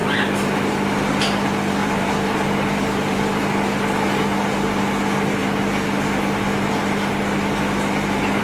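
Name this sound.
machine hum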